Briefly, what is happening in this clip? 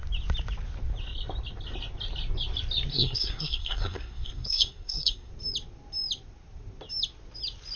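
Seven-day-old desi (native) chicks peeping as they are held in the hand, in quick runs of short high peeps with some single sharp peeps. Scattered bumps and rustles come from the chicks being handled.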